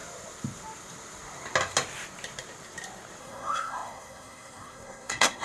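Cookware clatter from a metal cooking pot: a couple of sharp clinks about one and a half seconds in. Near the end a lid clatters onto the pot, the loudest sound.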